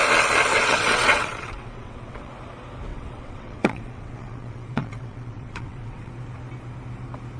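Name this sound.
ratchet wrench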